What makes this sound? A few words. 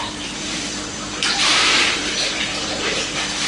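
water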